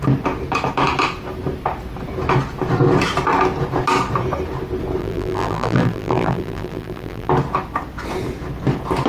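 Small flat screwdriver levering at a rubber button part in a coffee machine's black plastic housing: scattered clicks, scrapes and knocks of metal on plastic. The sharpest clicks come about four seconds in and again near nine seconds.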